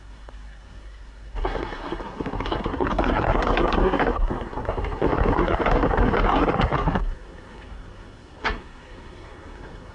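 Horses galloping: a dense clatter of hoofbeats starts about one and a half seconds in and lasts some six seconds before cutting off, over the hum and hiss of an old film soundtrack. Near the end comes one brief scratch.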